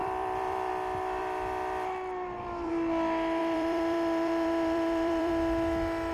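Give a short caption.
Small electric water transfer pump running with a steady high whine.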